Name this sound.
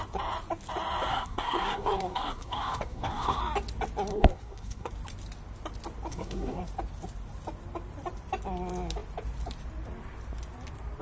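chicken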